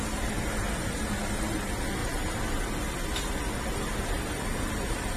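Steady rushing hum of an East Rail Line R-Train carriage's air-conditioning and ventilation, with the open doors letting in the station platform's ambience, as the train stands at a stop.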